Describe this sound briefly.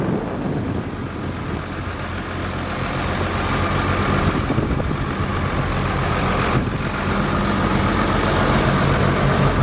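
Six-cylinder turbo diesel engine of a 2004 Versatile 2210 tractor idling steadily.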